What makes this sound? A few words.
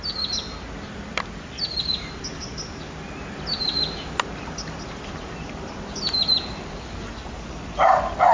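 bird and dog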